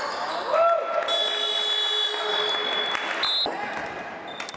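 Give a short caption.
Basketball game sounds in a large echoing hall: the ball bouncing on the hardwood court and sneakers squeaking on the floor throughout.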